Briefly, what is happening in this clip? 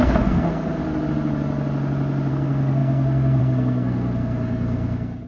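Aston Martin DB9's V12 engine being started: the starter cranks briefly.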